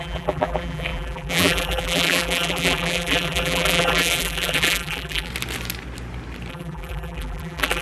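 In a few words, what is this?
packaging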